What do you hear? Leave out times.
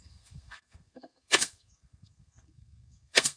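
Cordless drill-driver driving screws into a wooden speaker enclosure: two brief bursts.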